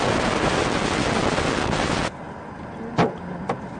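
Loud, even rushing noise of wind and road noise inside a car driving at speed, cutting off suddenly a little past two seconds in. After it comes a quieter background with two sharp clicks about half a second apart.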